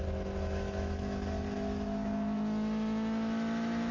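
Swapped Toyota Dual BEAMS four-cylinder with individual throttle bodies, naturally aspirated, pulling under load in a bakkie, heard from inside the cab. Its note rises slowly and evenly as the revs climb through a gear.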